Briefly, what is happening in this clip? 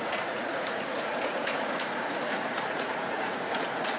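Model train running on its track: a steady whir with light, irregular clicks.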